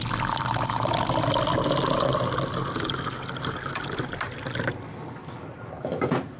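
A loud rush like pouring liquid that starts and stops abruptly and lasts about five seconds, with two sharp clicks near its end. About six seconds in, a stainless steel lid clanks once onto the cooking pot.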